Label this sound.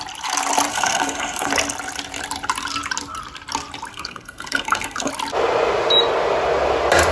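pouring milk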